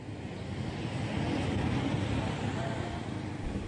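Steady outdoor background rumble of road traffic, fading in over the first second and a little louder near the end.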